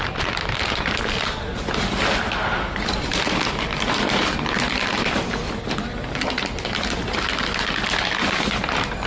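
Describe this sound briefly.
Clear plastic packaging bags crinkling and rustling in irregular bursts as bagged coilover shocks are handled and pulled from a cardboard box.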